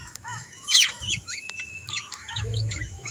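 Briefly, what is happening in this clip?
Birds chirping and calling: many short high chirps and a couple of brief whistled notes.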